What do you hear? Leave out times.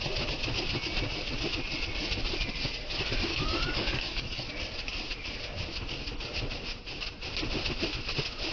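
Spotted doves beating their wings hard inside a wooden, wire-mesh cage: a dense, rapid flutter over a steady high hiss.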